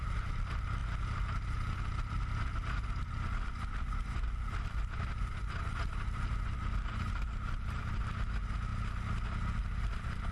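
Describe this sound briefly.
Motorcycle engine running steadily at cruising speed, heard from the bike itself, under a steady high-pitched hum.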